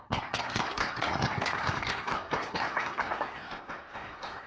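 Audience applauding: many hands clapping together, starting suddenly, fullest in the first few seconds, then slowly thinning out.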